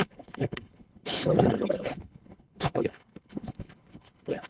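A cordless Makita drill driving a screw into plywood for under a second, about a second in, amid short clicks and light metal clatter of loose screws being handled.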